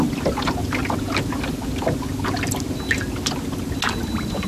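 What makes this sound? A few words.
boat motor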